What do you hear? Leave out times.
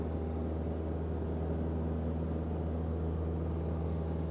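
Piston engine and propeller of a high-wing light aircraft, heard from inside the cabin in flight. It is a steady, unchanging drone, deepest and loudest in its low rumble.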